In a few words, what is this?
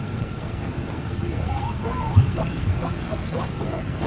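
guinea pig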